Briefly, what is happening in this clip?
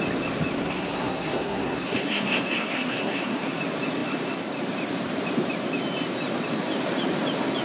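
Steady sound of the river running, with small birds calling over it: a fast, high chirping trill repeated through much of it and scattered sharp, high chip notes.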